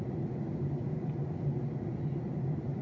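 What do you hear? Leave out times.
Steady cabin noise inside a Boeing 737-800 at cruise: a constant low drone of airflow and its CFM56 turbofan engines, with a faint, thin, steady whine above it.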